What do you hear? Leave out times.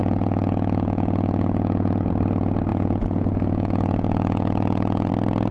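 Harley-Davidson Sportster Forty-Eight's 1200 cc V-twin through a Vance & Hines aftermarket exhaust, riding under load. The engine pitch climbs.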